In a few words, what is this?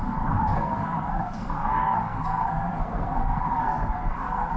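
sandhill crane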